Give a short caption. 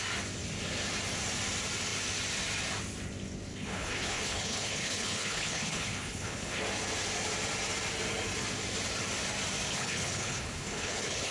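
Water spraying hard from a hose onto pond filter media as it is washed clean.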